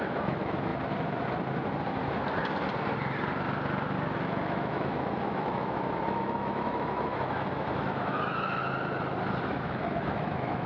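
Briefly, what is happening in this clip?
Go-kart running at racing pace, heard from the driver's helmet.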